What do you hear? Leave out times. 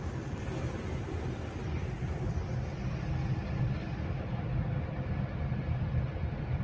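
Steady engine and road drone inside a truck's cab moving at highway speed.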